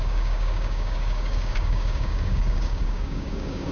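Steady low rumble of road traffic at a street underpass.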